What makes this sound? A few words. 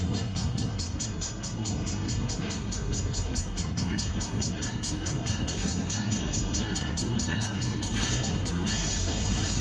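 crossing bell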